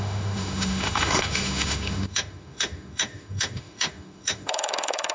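Ratchet wrench working a stubborn brake caliper bolt: six sharp metallic clicks a little under half a second apart, then two runs of fast ratcheting near the end.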